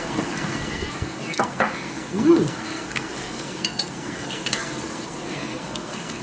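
Metal spoon and dishes clinking at a meal table: a handful of light, scattered taps and clinks, one of them ringing briefly about three and a half seconds in.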